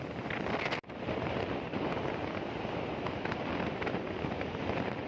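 Wind buffeting the microphone, with road and engine noise, from riding a motorbike along a highway. The sound drops out for an instant about a second in, then carries on steadily.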